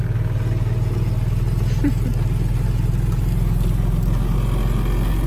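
Small engine of a side-by-side utility vehicle running steadily as it drives along, heard from the seat as a low, fast-pulsing drone.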